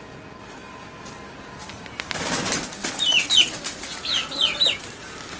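A young chicken peeping: a string of short, high, falling peeps starting about halfway through, over some faint rustling.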